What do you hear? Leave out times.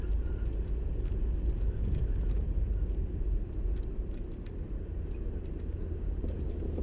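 Vehicle driving off-road on a dirt track: a steady low rumble of engine and tyres, with a few knocks or rattles over bumps.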